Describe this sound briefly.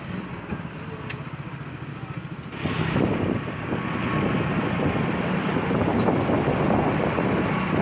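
Motorcycle engine running while riding, with road and wind noise.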